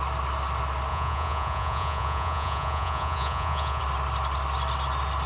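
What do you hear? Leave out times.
A tractor pulling a hay tedder, its engine a steady, far-off drone.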